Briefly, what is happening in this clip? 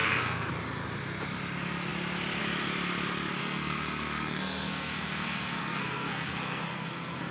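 Motorcycle engine running on the move, its pitch rising and falling with speed, over wind and road rush.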